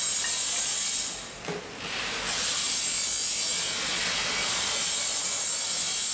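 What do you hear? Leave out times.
A long fish knife sawing back and forth through a whole giant bluefin tuna's head, a steady rasping scrape of blade on fish, broken by brief pauses a few times.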